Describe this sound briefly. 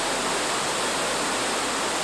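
Steady rushing of flowing creek water, a continuous even wash of noise.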